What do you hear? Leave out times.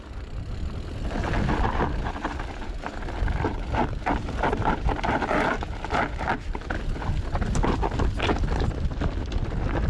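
A Commencal Meta TR 29 mountain bike riding down a rocky enduro trail, heard through a GoPro's microphone: a steady low rumble of wind and rolling tyres.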